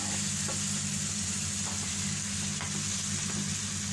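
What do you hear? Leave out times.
Onion and tomato paste frying in hot oil in a pan, a steady sizzle as the masala cooks down. A metal spatula stirs it, with a few sharp ticks against the pan, over a steady low hum.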